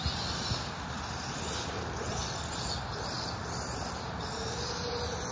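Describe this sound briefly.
Losi DBXL-E 2.0 electric buggy driving across grass, its sensored brushless motor (Castle 2028 on a Mamba XLX controller, 17-tooth pinion) whining high.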